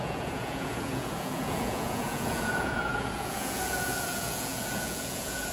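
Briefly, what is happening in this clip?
TTC T1 subway train slowing into the station: steady rumble of the cars on the rails.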